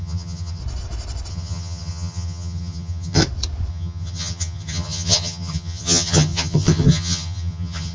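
Light handling noises on a tabletop: a sharp click about three and a half seconds in as a pencil is set down, then a run of scratchy rustles and small taps from hands moving over a laminated paper sheet.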